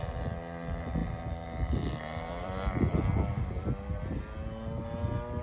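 Radio-controlled model airplane's motor and propeller droning in flight overhead. About halfway through, its pitch dips and climbs back. Wind rumbles on the microphone throughout.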